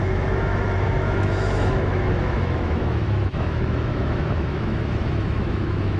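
ATV engine running steadily while riding, a continuous loud drone that drops out briefly once about three and a half seconds in.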